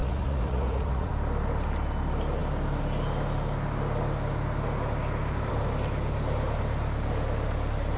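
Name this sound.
vehicle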